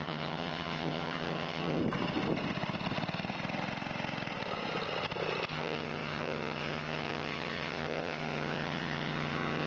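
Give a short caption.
Go-kart's small gas engine running under way, its pitch rising and falling as the throttle is opened and eased.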